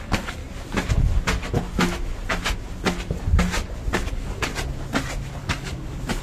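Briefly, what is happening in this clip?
Footsteps of someone climbing stone steps: a steady run of sharp steps on the stone.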